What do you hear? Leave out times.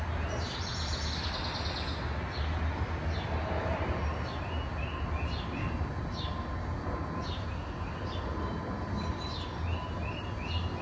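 Steady low hum of the shop's background, with a bird chirping in short runs of quick notes.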